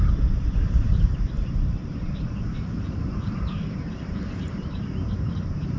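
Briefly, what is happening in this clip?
Outdoor lakeside ambience: a low rumble of wind on the microphone, with birds chirping in short quick runs and a faint steady high buzz.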